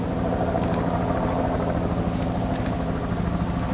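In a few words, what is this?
motor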